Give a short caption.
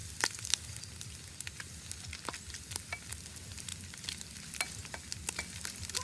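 Chunks of pork frying in hot oil in a pan, sizzling with irregular sharp crackles and pops, stirred now and then with a spatula.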